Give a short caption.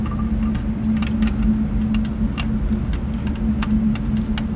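Small clicks and light rattles of the yellow fuel-gauge wire's connector being worked onto its terminal on the back of a 1966 Ford Mustang's metal instrument cluster, scattered irregularly, over a steady low hum.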